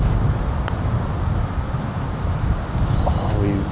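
Wind rumbling on the microphone, with one light click of a putter striking a golf ball about a second in. Faint voices near the end.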